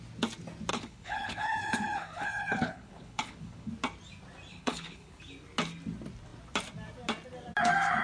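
Metal spoon clinking against a steel plate while mixing prawns into a spice marinade, sharp clicks about once a second. A rooster crows twice, once about one and a half seconds in and again near the end.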